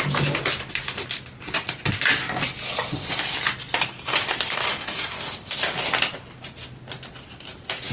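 Sheet of paper being folded and creased by hand into a paper airplane: irregular rustling and crinkling with short crackles.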